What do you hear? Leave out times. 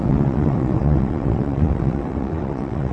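Thunder rumbling low and slowly fading away.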